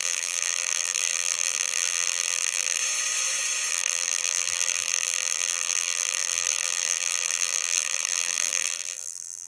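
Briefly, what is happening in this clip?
Magic Bullet blender motor running steadily at full speed, blending almonds and water for almond milk.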